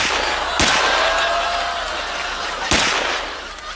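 Three pistol gunshots: two about three-quarters of a second apart at the start, a third about two seconds later, each trailing off in a long echoing tail.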